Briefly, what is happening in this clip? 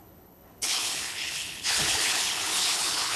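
Thin flour batter ladled onto a hot griddle plate, sizzling.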